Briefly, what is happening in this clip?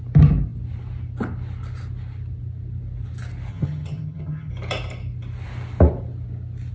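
Drawing tool rubbing and scratching on paper, with about seven brief knocks of tools being handled and set down.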